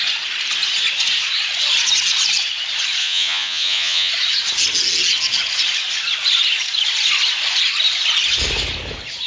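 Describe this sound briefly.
A flock of exhibition budgerigars chattering together: a dense, continuous warble of chirps and squawks.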